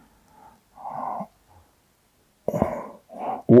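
A pause in a man's speech: a faint breath about a second in, then mouth clicks and a short intake of breath close to a clip-on microphone. His speech resumes near the end.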